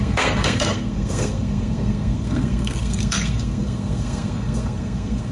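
Ramen broth splashing and dribbling as it is ladled from a large ceramic bowl into a small bowl. A few sharp clinks of the metal ladle against ceramic come through, the strongest about half a second in and again a little after three seconds, over a steady low hum.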